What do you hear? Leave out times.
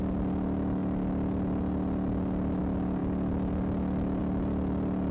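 Triumph Scrambler 1200 XC's 1200 cc parallel-twin engine running at a steady cruising speed, its note holding one constant pitch, over road and wind noise.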